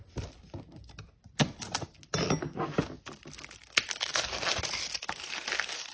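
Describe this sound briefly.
Plastic shrink-wrap being cut and peeled off a Blu-ray case.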